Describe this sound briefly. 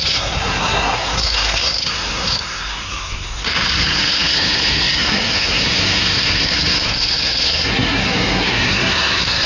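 Ryobi cordless drill/driver running in long continuous runs, driving bolts through the aluminum transom plates.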